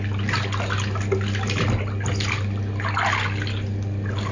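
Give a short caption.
Bathwater sloshing and splashing in a tub as canvas high-top sneakers are moved through it by hand and on the feet.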